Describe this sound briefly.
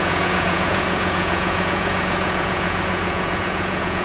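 FDNY MERV 2 mass-casualty response bus running steadily as it drives along and away, after a stretch of quieter street traffic noise.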